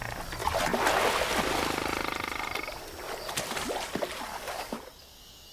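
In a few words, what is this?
water buffalo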